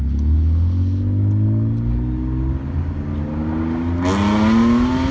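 Car engine revving up under acceleration, heard from inside a following car. Its pitch climbs steadily for several seconds, then it gets louder near the end.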